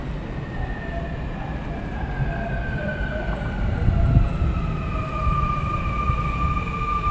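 Sotetsu 21000 series electric train pulling in and braking: a two-tone electric motor whine falls slowly in pitch and grows louder as the train comes alongside, over a low rumble of wheels on rail.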